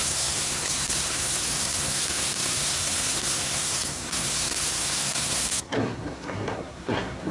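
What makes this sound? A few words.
static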